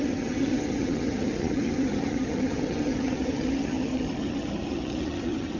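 Steady low drone of a vehicle engine, with a thin, steady insect trill from crickets high above it.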